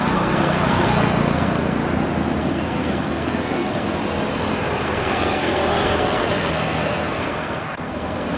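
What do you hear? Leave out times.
Steady hum of idling engines over a wash of harbour traffic noise, with a few faint knocks.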